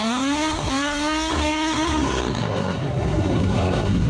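Lada Samara drag car's four-cylinder engine revving up and down at the start line: its pitch climbs, falls away about three seconds in and climbs again near the end.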